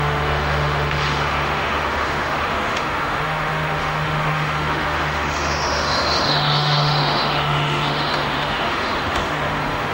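A small bird singing a run of short high chirps that step down in pitch, starting about five and a half seconds in, over steady outdoor background noise with a low hum.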